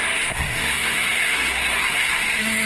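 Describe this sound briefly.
2011 Ford Flex EcoBoost's twin-turbo 3.5-litre V6 and exhaust, heard from under the car.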